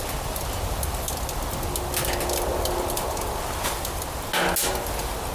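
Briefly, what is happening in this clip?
Wood fire burning hard in a tent stove, crackling and popping over a steady rush. Scattered sharp clicks run throughout.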